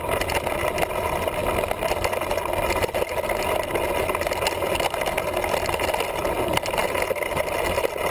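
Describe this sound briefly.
Mountain bike rolling down a dirt singletrack: a steady rumble of tyres over the trail, mixed with wind noise on the microphone.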